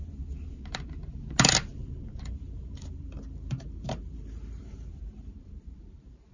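A 2-euro coin being handled and set down on a hard surface. It gives one louder knock about one and a half seconds in and several lighter clicks either side, over a low hum that fades away.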